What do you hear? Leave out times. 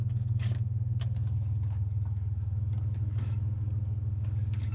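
A truck driving: a steady low engine and road drone, with scattered sharp rattles and clicks.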